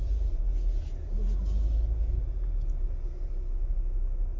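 Steady low rumble inside the cabin of a Ford Explorer reversing slowly: engine and tyre noise at low speed.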